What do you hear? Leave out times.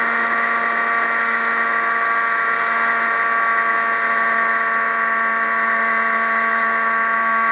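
Radio-controlled model plane's motor and propeller heard from on board.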